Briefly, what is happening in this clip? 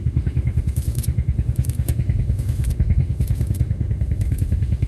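An engine running steadily with an even, rapid low throb.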